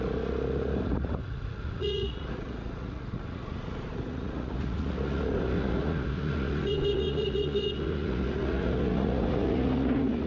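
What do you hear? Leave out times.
Motorcycle running on the road with steady engine and wind noise, heard from the rider's position.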